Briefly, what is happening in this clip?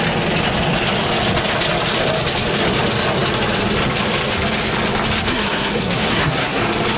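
Tractor engine running a PTO-driven flail mower as it shreds pruned orchard brush into mulch: a steady engine and rotor hum under a constant crackle and clatter of branches being chopped.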